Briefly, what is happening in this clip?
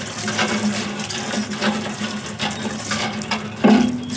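Water from a hand pump pouring into and splashing over a clay pot as it is rinsed by hand.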